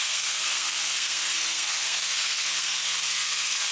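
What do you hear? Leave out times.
Angle grinder driving an Arbortech Contour Sander, running steadily while it sands red gum at fine grit: a faint, even hiss over a steady low motor hum.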